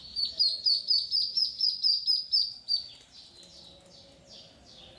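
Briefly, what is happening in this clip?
Ducklings peeping: a constant stream of short, high chirps.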